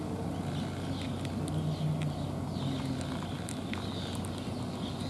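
A motor running steadily as a low hum with a few held tones in it. Over it come scattered small, crisp clicks of a cat chewing dry cat food.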